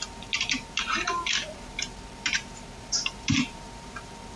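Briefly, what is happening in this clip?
Typing on a computer keyboard: short irregular runs of key clicks.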